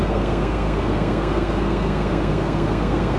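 Steady in-cab drone of a Kenworth semi-truck cruising on the highway: engine hum and road noise, even and unchanging.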